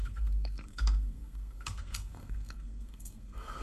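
Computer keyboard typing: irregular, quick keystroke clicks with short pauses between runs, over a low steady hum.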